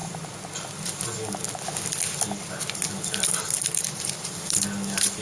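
Scratchy crackles and sharp clicks of a long-haired cat rubbing its face and fur against the camera, right on the microphone. The clicks come irregularly and thicken from about two seconds in.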